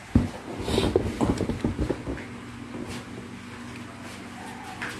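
Handling noises: several knocks and a plastic bag rustling, then a faint steady low hum.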